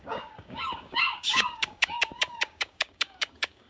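A Boerboel dog yelping and whining, with a quick run of sharp clicks, about six a second, through the second half.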